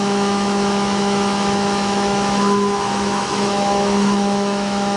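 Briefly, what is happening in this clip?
CNC milling machine's end mill cutting a pocket, a steady pitched hum over a hiss of spraying chips.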